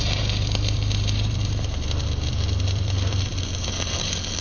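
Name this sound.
arc welder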